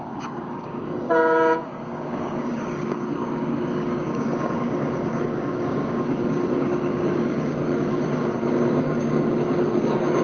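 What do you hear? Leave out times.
WDM3D diesel locomotive running through a station without stopping.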